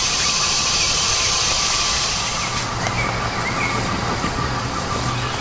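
Open-air ambience: a steady high insect drone that thins after about two seconds, with a few short bird chirps from about halfway through.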